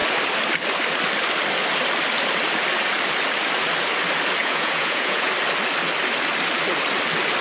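Mountain stream water rushing steadily, with a small click about half a second in.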